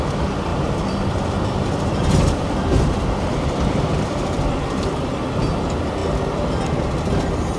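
Car driving along a gravel road: a steady low engine drone mixed with rumbling road noise from the tyres.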